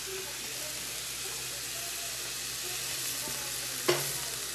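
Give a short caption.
Sliced mushrooms sizzling in a nonstick frying pan, stirred and scraped around with a silicone spatula.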